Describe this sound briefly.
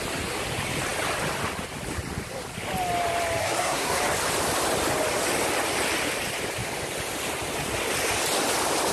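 Small sea waves breaking and washing up on a sandy beach, with wind buffeting the microphone.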